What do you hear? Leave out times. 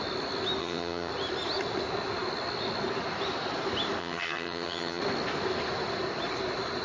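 Outdoor evening ambience: a steady high insect drone over a low steady hum.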